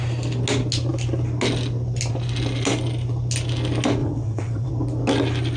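Two Beyblade spinning tops clacking against each other in a plastic sled bowl: about nine sharp hits at irregular spacing.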